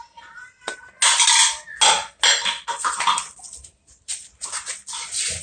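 Hard plastic and metal pipe fittings handled and fitted together on a water tank connector: a string of clicks, scrapes and clatters, loudest about one to two seconds in.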